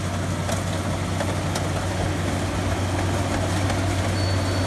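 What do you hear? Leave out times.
Rice combine harvester's engine and threshing machinery running steadily as it cuts, a deep even hum that grows louder as the machine comes close.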